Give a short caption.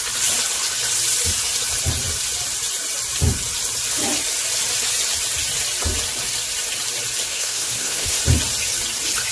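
Chicken breast pieces sizzling in hot oil on an Aroma electric grill pan, a steady hiss, with a few soft knocks as more pieces are laid on the ribbed plate.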